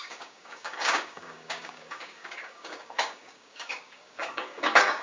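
A sparrow tapping and fluttering against a wall clock's glass face, striking at its own reflection: irregular sharp taps, the loudest about a second in, and a quick flurry of them near the end.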